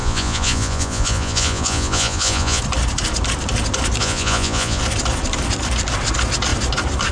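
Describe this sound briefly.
Hand-fitting a new serpentine-belt idler pulley and its bolt onto an engine's mounting boss: irregular small metallic clicks, taps and scrapes of the pulley, bolt and socket tools being handled.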